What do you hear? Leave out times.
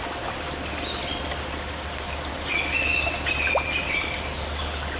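A shallow gravel creek running with a steady rush.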